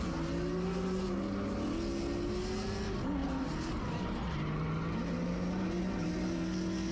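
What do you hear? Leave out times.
A drift car's engine heard from inside the cabin, revving up and down again and again through a drift run.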